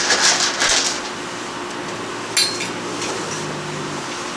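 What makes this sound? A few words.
food dish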